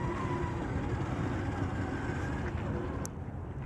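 Redcat Gen 8 RC crawler's electric motor and gears whining, the pitch wavering with the throttle, over a steady rush of water and wind. The whine fades out about three seconds in, followed by a sharp click.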